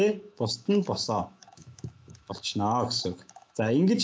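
A man speaking in short phrases, with light computer keyboard or mouse clicks in a pause about halfway through.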